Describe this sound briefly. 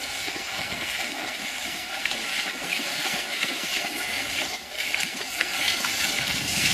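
A black Labrador retriever splashing as it swims and wades through shallow marsh water, retrieving a shot duck, with wind on the microphone.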